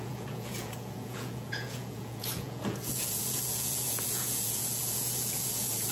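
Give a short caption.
Steady low electrical hum with faint hiss, under a few soft clicks and mouth sounds of eating, as a forkful of scrambled eggs is taken and chewed.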